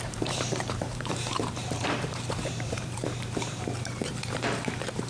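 Pit bull puppy chewing a cracker: faint, irregular crunchy clicks, several a second, over a faint steady low hum.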